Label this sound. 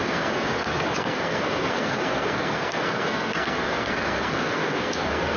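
creek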